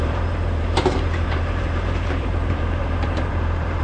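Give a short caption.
Diesel semi tractor running with a steady low drone as it slowly pulls a loaded lowboy trailer, with scattered clicks and knocks.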